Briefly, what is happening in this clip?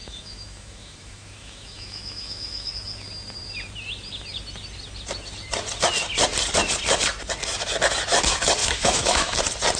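Bird chirps and short whistles scattered throughout as background ambience.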